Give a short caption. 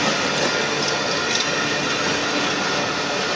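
Union Pacific coal train's coal cars rolling steadily past: a continuous loud din of steel wheels on the rails.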